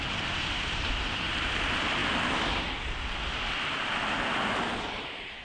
Sound effects > Vehicles
Car00060768CarMultiplePassing
Sound recording of cars driving on a road, with quick succession of multiple cars being heard one after the other. The recording was made on a rainy, winter day. The segment of the road the recording was made at was in an urban environment without crosswalks or streetlights. Recorded at Tampere, Hervanta. The recording was done using the Rode VideoMic.
drive, vehicle, automobile, rainy, car, field-recording